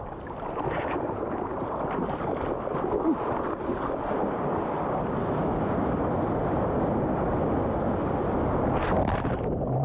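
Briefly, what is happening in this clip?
Sea water sloshing and splashing against a waterproof action camera held at the surface, a heavy low wash on its microphone.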